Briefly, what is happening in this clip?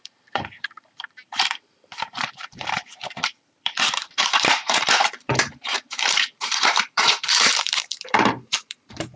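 Foil wrapper of a trading-card pack being torn open and crinkled by hand, in two stretches of crackling separated by a short pause.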